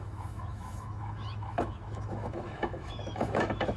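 Sharp wooden knocks as a cherry canoe seat is fitted under the gunwales of a wooden Rushton canoe. There is one knock a little under two seconds in, then a quick cluster of knocks past the three-second mark.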